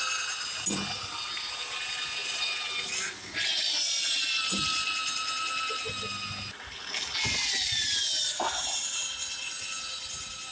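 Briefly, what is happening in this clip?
Corded electric drill boring into the wooden crossbeams of a lorry body in four long runs, its whine dropping in pitch as the bit bites into the timber. A few sharp knocks of hammer blows on the wood fall between the runs.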